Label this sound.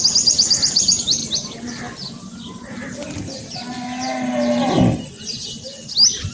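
birds and cattle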